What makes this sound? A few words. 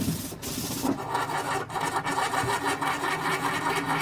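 power tools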